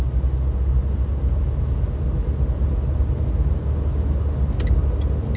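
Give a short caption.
Engine and road rumble inside a moving car's cabin.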